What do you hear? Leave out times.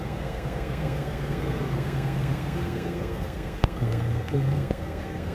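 Low, steady rumble of a running vehicle engine whose pitch shifts a little.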